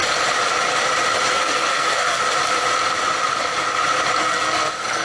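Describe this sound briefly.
Motorcycle engine heard from an onboard camera.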